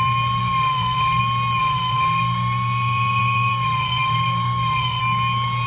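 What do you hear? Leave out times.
A small electric fan motor on the soldering rework bench running with a steady whine over a low hum.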